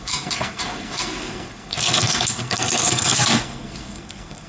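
Clicks and a quick run of clattering as an opened Xiaomi Mi 8 phone body is picked up and handled on a work mat, the clatter densest from about two seconds in until about three and a half.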